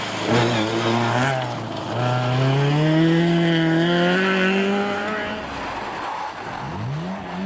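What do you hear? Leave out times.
Historic rally car engines revving hard as cars accelerate past, the pitch climbing through each gear and dropping at each change.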